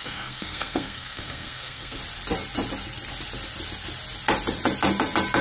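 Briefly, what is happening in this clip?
Chopped vegetables sizzling in oil in a kadai on a full gas flame, with a metal spoon scraping and clicking against the pan as they are stirred.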